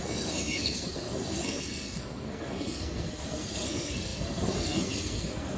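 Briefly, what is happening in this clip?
Loaded open-top coal cars of a freight train rolling past close by: steel wheels running on the rails in a steady, unbroken rumble.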